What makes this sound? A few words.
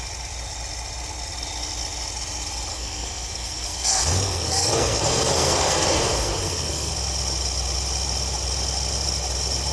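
car engine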